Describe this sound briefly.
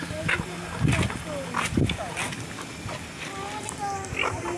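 Short, scattered animal calls with a few sharp clicks between them.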